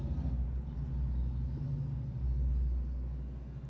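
A loud, low rumble that swells about two and a half seconds in and eases near the end.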